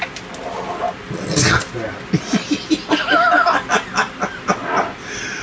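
Yellow-naped Amazon parrot bathing in a cup of water, splashing and flapping its wet wings: a loud rush about one and a half seconds in, then a run of quick sharp flaps and splashes, three or four a second. A wavering voice-like sound rises over the flaps near the middle.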